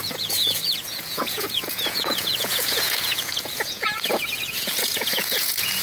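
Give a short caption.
Chicks peeping in a steady stream of short, high cheeps, while a mother hen clucks now and then.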